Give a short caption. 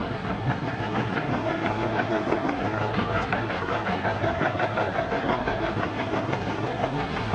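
Heavy excavators' diesel engines running together with the fast, steady rattling blows of a hydraulic rock breaker hammering rock.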